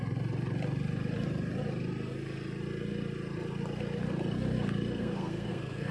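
Motorcycle engine running as the bike rides over a rocky dirt track. The note swells a little about three and a half to four and a half seconds in and drops away near the end.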